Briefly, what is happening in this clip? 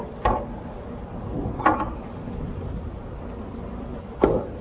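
Knocks of a rope pilot ladder's wooden steps as a person climbs down it against a steel ship's hull.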